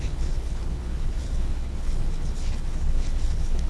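A crochet hook working cotton yarn: soft, irregular scratching and rustling as the hook is pushed through and pulled back, over a low steady hum.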